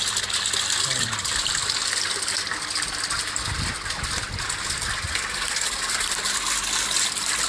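Steady splashing hiss of water falling down a water-wall fountain into its basin.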